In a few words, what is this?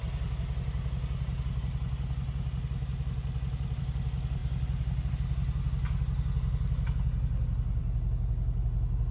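car engine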